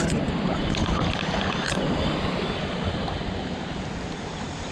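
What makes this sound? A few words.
fish handling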